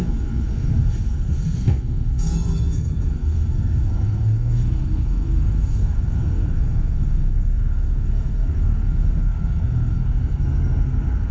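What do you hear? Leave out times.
Tram running along the track, heard from inside: a steady low rumble with a faint whine that rises and falls.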